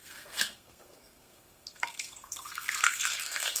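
A shaken cocktail being poured from a metal cocktail shaker into a glass of ice: a splashing liquid pour that starts about halfway through and grows louder. A light click or two comes before it.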